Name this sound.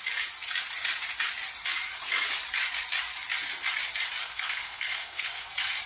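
spray can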